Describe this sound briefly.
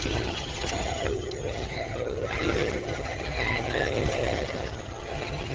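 Electric motors and geared drivetrains of 1/10 scale RC crawler trucks running along a dirt trail.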